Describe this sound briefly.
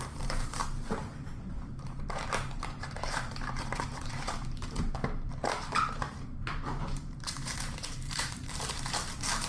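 Trading-card pack wrapper crinkling and tearing as it is handled and ripped open. Only a few faint handling clicks come first.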